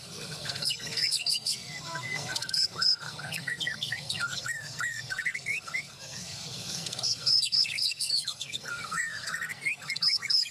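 White-rumped shamas (murai batu, Borneo type) singing vigorously: a fast, varied stream of whistles and sharp chirps with hardly a break. A steady low hum lies beneath.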